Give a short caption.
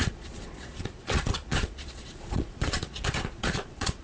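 Tarot deck being shuffled by hand: a run of short, irregular card flicks and snaps.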